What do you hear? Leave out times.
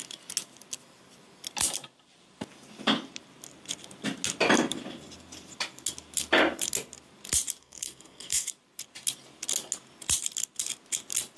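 Irregular sharp clicks and small rattles of metal and plastic parts on a juicer blender's push-button switch bank, as its springs and plungers are handled and plastic button caps pressed on, with a few short scraping rubs in between.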